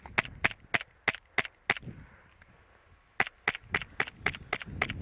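Gas blowback airsoft pistol fired in quick semi-auto shots: a string of about six sharp cracks, a pause of over a second, then about eight more in faster succession.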